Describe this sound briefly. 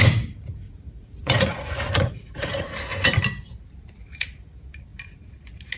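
Galil bolt carrier and bolt being forced forward in the steel receiver to mark where the bolt lugs bind during force-matching.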